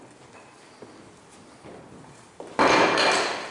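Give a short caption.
Wooden training knives being thrown and caught around a circle of people.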